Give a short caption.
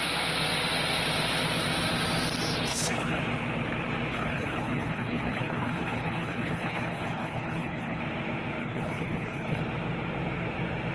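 1953 Oldsmobile Super 88's 303 cubic inch V8 idling steadily through its exhaust.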